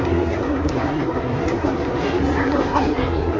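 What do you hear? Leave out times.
Mercedes-Benz Citaro G C2 articulated city bus idling at a standstill: a steady, low engine drone.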